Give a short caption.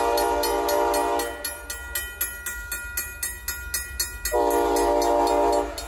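Union Pacific freight locomotive's air horn sounding a series of long blasts with one short one, the grade-crossing warning as it approaches.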